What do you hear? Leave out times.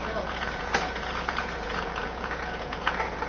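An air-blown lottery ball machine running: a steady blower sound with a constant high whine, and the plastic balls ticking and clattering against the clear dome.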